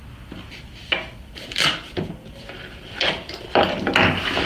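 Fabric tool-roll case being unfastened and unfolded: a few short rasping rips of hook-and-loop strips pulling apart, with fabric rubbing and the tools inside shifting. The loudest rip comes a little after four seconds in.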